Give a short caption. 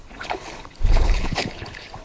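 Wind buffeting the microphone in four short, low rumbling gusts.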